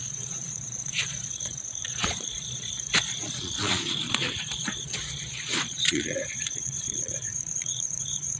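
Outdoor insect chorus: a steady high-pitched trill, joined near the end by a pulsed chirp about twice a second, with a few faint clicks.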